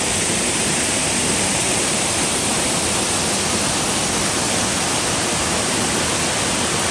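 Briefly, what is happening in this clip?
Waterfall pouring steadily, a loud even rush of water.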